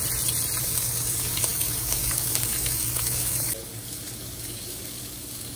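Wagyu short rib slices sizzling in a frying pan: a steady hiss over a low hum, cutting off abruptly about four seconds in to a quieter faint hiss.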